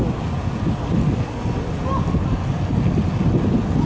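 Wind buffeting the camera microphone: a gusting low rumble that rises and falls throughout. A brief faint chirp comes about two seconds in.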